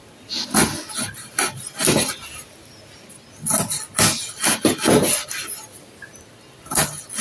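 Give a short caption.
A cleaver cuts through skin-on raw fish against a wooden cutting board, in bursts of quick rasping strokes with short pauses between them.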